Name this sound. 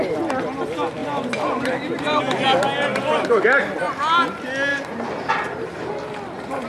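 crowd chatter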